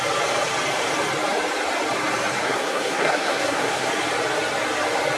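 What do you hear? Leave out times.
CamVac CGV336-4 dust extractor running on both motors, a steady, even rush of motor and air noise through the hose at the lathe, with a pen blank being turned on the lathe.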